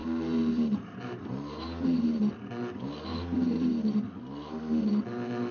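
Small bench drill press running and drilling into a model ship's plywood hull skeleton, its motor hum rising and falling in pitch about every one and a half seconds as the bit is pressed in and lifted out for each hole.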